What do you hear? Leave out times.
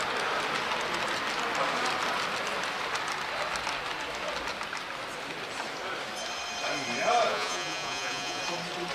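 Indistinct crowd chatter in a hall, a steady murmur of voices in which no words can be made out.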